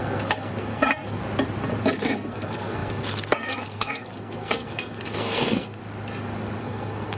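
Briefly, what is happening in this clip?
Metal tongs clinking against charcoal briquettes and the cast-iron lid of a camp Dutch oven as coals are set out around the lid's rim.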